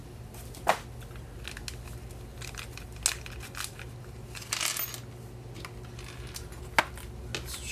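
A plastic parts bag crinkling as it is handled and emptied, with small hard parts clicking against each other and onto a table. Two sharp clicks stand out, about half a second in and about six and a half seconds in.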